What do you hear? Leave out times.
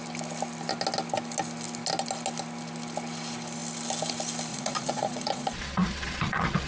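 Beaten egg sizzling in a square nonstick egg-roll pan on a gas burner, with frequent sharp clicks and scrapes as fried rice is spooned onto the egg and a wooden spatula works and rolls the omelette against the pan.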